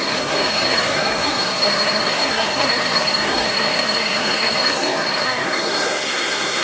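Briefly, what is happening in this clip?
Hoover Spotless portable carpet spot cleaner switched on.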